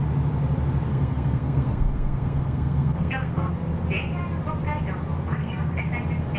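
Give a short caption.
Diesel railcar under way, heard from inside the car.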